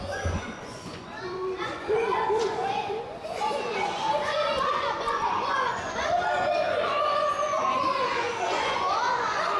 Soundscapes > Indoors
9 - Vozes crianças brincando no pátio da escola - Children voices on school-yard (brazilian portuguese)
Áudio gravado no Colégio Objetivo de Botafogo, na cidade do Rio de Janeiro (Rua Álvaro Ramos, n° 441) no dia 6 de outubro de 2022. Gravação originalmente feita para o documentário "Amaro: O Colégio da Memória", sobre o vizinho Colégio Santo Amaro, que fechou durante a pandemia. Crianças no final do recreio, correndo, gritando, brigando e chorando por uma partida de futebol, brincando, conversando, relativamente distantes do microfone. Vozes de adultos são ouvidas ocasionalmente, funcionárias da escola, falando comigo e com as crianças. Foi utilizado o gravador Zoom H1N. // Audio recorded at the Objetivo School in the Botafogo neighborhood, in Rio de Janeiro, on the october 6th, 2022. Recording originally made for the brazilian documentary feature film "Amaro: The School in Our Memory", which tells the story of the Santo Amaro School, also located in Botafogo, but closed during the pandemic.
arguing, brasil, brasileiros, brazil, brazilians, child, children, escola, football, futebol, infantil, kid, kids, kindergarten, patio, playground, portugues, portuguese, quadra, recreio, school, shcool-yard, soccer, voices, vozerio, walla, yelling